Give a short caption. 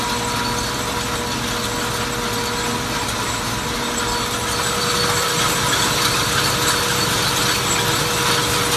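Tractor engine running steadily under load, heard from inside the cab, with a steady whine over it.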